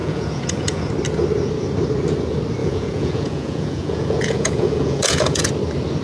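A short cluster of sharp clicks and clatter about five seconds in, as die-cast toy cars are handled in a plastic basket, with a few fainter clicks after about a second. Under it is a steady low outdoor background rumble.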